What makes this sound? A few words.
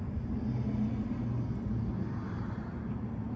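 vehicle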